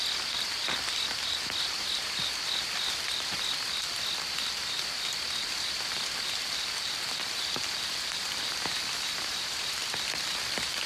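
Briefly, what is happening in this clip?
Forest ambience.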